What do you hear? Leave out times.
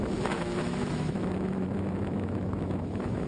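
Quadcopter's electric motors and propellers whirring steadily, heard from the camera on board. The pitch drifts up and down now and then as the motors change speed.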